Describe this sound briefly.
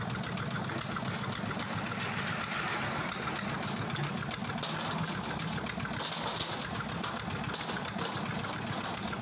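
Petter-type stationary diesel engine running steadily as it drives a construction material hoist, winching a steel bucket of bricks up the mast and down again.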